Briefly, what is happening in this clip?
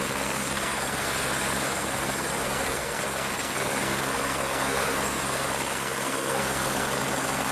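Helicopter turbine and rotor running at full speed with a steady high whine.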